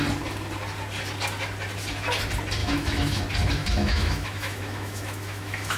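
Jack Russell Terrier mother and five-week-old puppies crowding together, with dog panting and small irregular scuffling noises. A louder dull bump comes about three and a half seconds in, over a steady low electrical hum.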